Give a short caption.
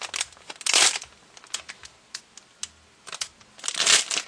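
Thin plastic packaging crinkling and rustling in handling as a squishy bun is pulled out of its bag.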